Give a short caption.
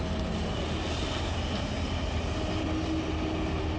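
Heavy diesel engines running steadily: a Kobelco SK380XD hydraulic excavator working its boom and bucket beside an idling dump truck.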